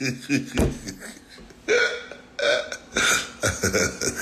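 A man making a series of short, throaty burp-like noises, four or five in a row, in the middle of reacting with disgust. A single sharp knock comes about a second in.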